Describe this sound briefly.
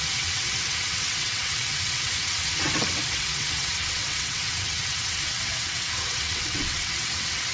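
Pork, onion and yellow bell pepper sizzling in hot oil in a wok: a steady frying hiss. A few short sharp clicks stand out.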